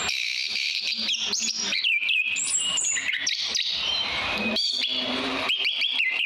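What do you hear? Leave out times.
A caged songbird sings loudly in a fast, unbroken stream of varied chirps and whistled phrases, mixed with sharp clicks and short up-and-down pitch slides.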